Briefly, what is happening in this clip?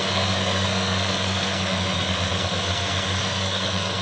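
Kubota rice combine harvesters running while harvesting: a steady diesel drone with the whir of the cutting and threshing gear, slowly fading as the machines move away.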